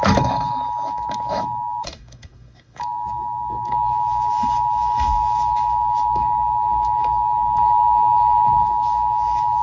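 Emergency Alert System two-tone attention signal, two steady tones sounding together, announcing an incoming weather alert. It breaks off about two seconds in, and after about a second of quiet it resumes and holds steady.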